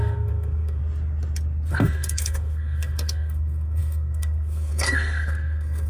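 Metal clinks of a socket wrench extension against the oil filter housing: a loud ringing clink at the start, then sharper clinks about one and a half and four and a half seconds in. A steady low hum runs underneath.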